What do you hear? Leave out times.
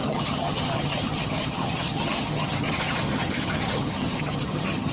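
Dogs playing.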